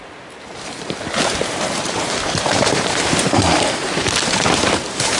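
Hurried footsteps and brush swishing against packs and clothing as hunters push down a steep slope through thick undergrowth, with irregular sharp cracks. It starts about half a second in and grows louder.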